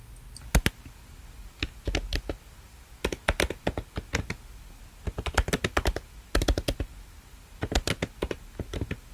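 Computer keyboard typing: quick key clicks in several short bursts with brief pauses between them.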